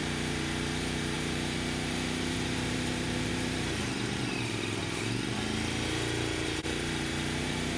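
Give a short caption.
Wood-Mizer LT35 sawmill's engine running steadily.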